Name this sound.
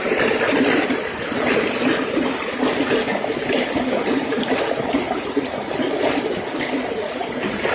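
creek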